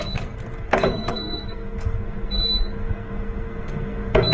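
Countertop air fryer oven's control panel beeping as it is set to bake at 350°F: four short high beeps with button and knob clicks. Its fan then runs with a steady hum as the oven starts preheating.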